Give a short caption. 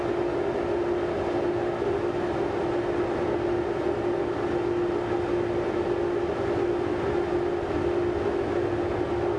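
Steady drone of the MV Salish Eagle's engines and shipboard machinery heard on deck while the ferry is under way, with a constant mid-pitched hum over it.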